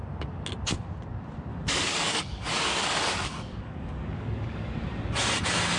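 Compressed air hissing from a pneumatic cut-off tool in three bursts as the trigger is squeezed, after a sharp click about half a second in. The compressor tank is nearly spent, leaving too little pressure to turn the cutting wheel.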